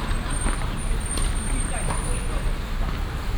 Qingnian Park, Taipei City - in the Tennis driving range
in the Park, in the Tennis driving range, traffic sound